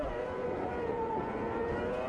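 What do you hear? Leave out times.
A Ferrari's engine heard from inside the cabin at high speed.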